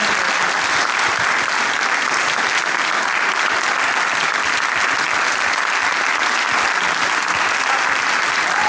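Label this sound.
applause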